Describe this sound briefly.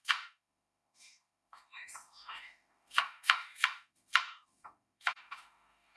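Knife chopping on a cutting board.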